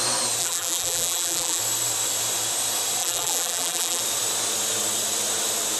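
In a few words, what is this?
drone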